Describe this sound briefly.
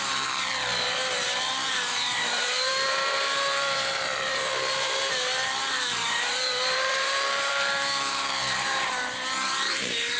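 Nitro-engined RC helicopter (a Rave ENV 90-size glow-engine model) flying aerobatics: a high engine-and-rotor whine that keeps sweeping up and down in pitch as it dives, climbs and passes by.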